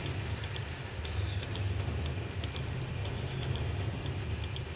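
Car engine running with a steady low rumble as a sedan pulls away.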